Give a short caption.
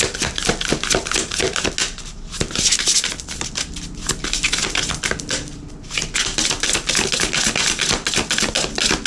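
A deck of oracle cards being hand-shuffled.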